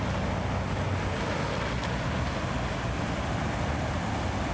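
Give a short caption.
Quarter-scale shovelnose radio-controlled model hydroplane running at speed across a pond: a steady, noisy drone with a low hum underneath.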